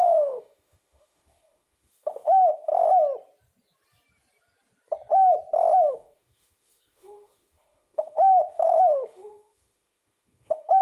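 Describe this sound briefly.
Spotted dove cooing.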